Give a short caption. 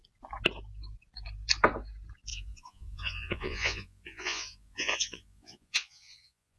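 Close-up eating sounds of spicy fried flat rice noodles (kway teow) with fried egg: wet chewing and slurping in short irregular bursts, with a few sharp clicks of forks against the platter.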